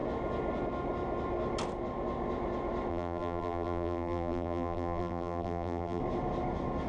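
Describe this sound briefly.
EMD GP7 locomotive's 16-cylinder 567 diesel idling steadily with a deep, even rumble. It is heard first from inside the cab.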